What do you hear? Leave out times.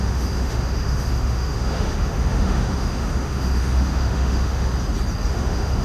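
A cricket chirping, short high chirps repeating at an even pace, over a steady low rumble.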